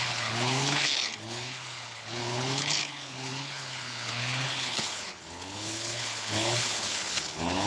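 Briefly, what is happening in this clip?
Brush cutter's small engine running, revving up and down over and over as the cutting head is swung through tall brachiaria grass, with a few brief sharper swishes as it bites into the grass.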